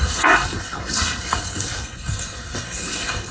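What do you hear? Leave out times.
Cats' paws brushing and scraping against a wall as they stretch up, faint throughout.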